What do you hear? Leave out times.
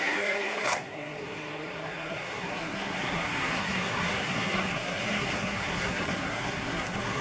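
Turbocharged four-cylinder car engine under hard acceleration, heard from inside the cabin.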